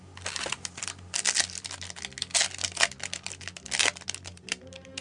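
Foil Yu-Gi-Oh booster pack wrapper being torn open and crinkled in the hands: a quick run of crackles and rips, stopping shortly before the end.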